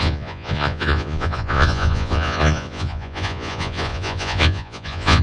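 Close handling noise from reloading an SPG-9 recoilless rifle: a round scraping and knocking against the launcher and its breech, with rubbing and a rapid string of small knocks. There is a louder knock about five seconds in.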